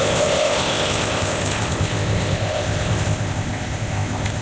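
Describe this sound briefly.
Diesel engines of a backhoe loader and a Mahindra 275 tractor running.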